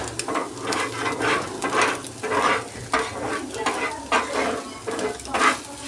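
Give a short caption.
Metal spatula scraping, chopping and tapping on a hot tawa griddle in rapid, repeated strokes as scrambled egg bhurji is stirred, over a steady sizzle of the eggs frying.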